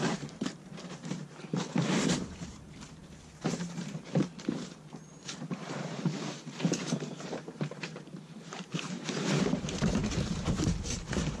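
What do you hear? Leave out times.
Cardboard box and packing materials being handled: rustling, scraping and irregular light knocks.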